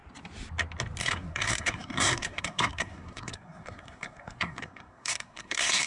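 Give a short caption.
Socket wrench and extension clicking and rattling in irregular clusters as a small 5 mm bolt on the steering column is loosened and turned out.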